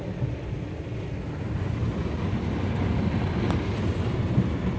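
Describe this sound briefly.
Automatic car wash working over the car, heard from inside the cabin.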